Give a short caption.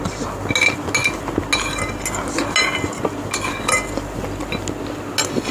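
A metal spoon clinks and scrapes against a ceramic bowl of bakso meatball soup again and again, with chewing close to a clip-on microphone.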